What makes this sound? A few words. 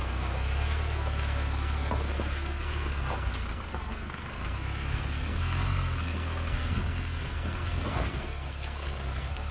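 SUV engine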